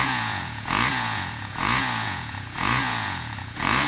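KTM 690 SMC R's single-cylinder engine, fitted with an Akrapovic slip-on exhaust, blipped on the throttle five times, about once a second, each rev rising sharply and dropping straight back.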